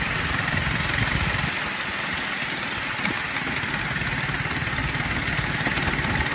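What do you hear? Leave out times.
Ride-on 5-inch gauge live-steam train running on the track, a steady mechanical rumble and hiss.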